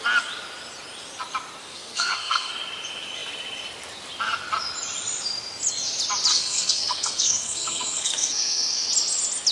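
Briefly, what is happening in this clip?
Several wild birds calling together, with many quick, high, falling chirps.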